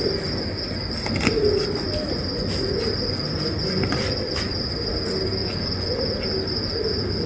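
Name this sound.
cricket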